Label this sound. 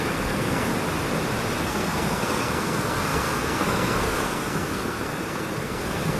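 ocean waves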